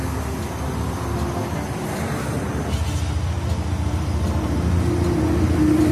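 Steady low rumble of a passing motor vehicle, growing louder toward the end.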